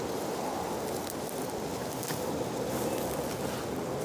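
Footsteps and rustling in dry grass and fallen leaves, with a few sharp crackles of leaves crunching.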